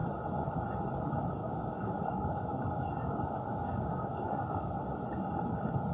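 Steady, muffled rush of flowing stream water heard underwater, with no separate splashes or knocks.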